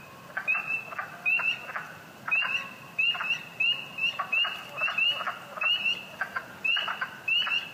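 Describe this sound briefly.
A chorus of frogs calling.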